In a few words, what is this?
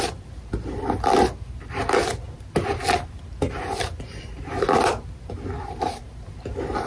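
hairbrush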